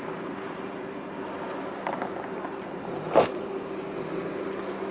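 Vehicle engine running with a steady hum over road and wind noise, with a single sharp knock about midway.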